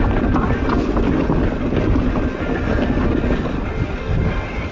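Hardtail mountain bike rattling down a dry dirt singletrack: tyres rolling over dirt with a low rumble, and rapid irregular clicks and clatter from the chain and frame over the bumps.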